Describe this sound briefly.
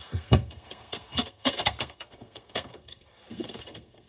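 Plastic sink drain pipes and trap fittings knocking and clicking as they are handled and pushed together.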